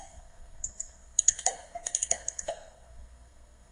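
Computer mouse buttons clicking faintly in quick clusters, many of them in pairs, stopping about three seconds in.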